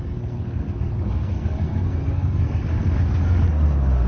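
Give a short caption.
A car engine running, its pitch rising and falling several times as it is revved.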